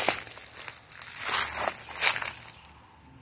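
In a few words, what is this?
footsteps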